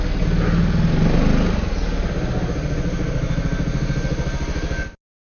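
Yamaha XMAX 250 scooter's single-cylinder engine running at low revs as the scooter rolls slowly, a steady pulsing chug. It cuts off suddenly near the end.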